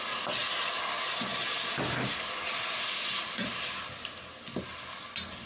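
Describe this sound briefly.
Chopped onion, celery and green pepper sizzling in a pot while a wooden spatula stirs them, with sharp knocks of the spatula against the pot now and then.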